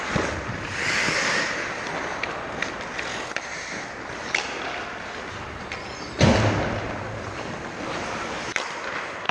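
Ice hockey play: skate blades scraping on the ice, with sharp clacks of sticks and puck scattered through, and one heavy thump about six and a half seconds in.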